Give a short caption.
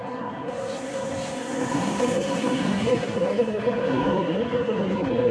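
Freight train passing close by: the locomotive approaches and goes past with a steady tone.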